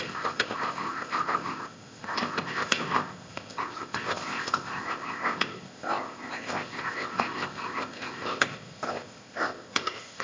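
Metal spoon stirring and scraping a thick onion-tomato masala in an aluminium pressure cooker pan, with repeated scrapes and clinks against the pan, while the masala sizzles in hot oil.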